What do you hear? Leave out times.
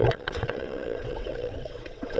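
Underwater sound picked up by a snorkeler's camera below the surface: muffled gurgling and sloshing water with many short scattered clicks.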